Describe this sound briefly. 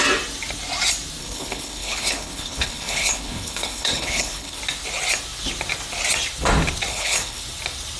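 Kitchen utensils working food.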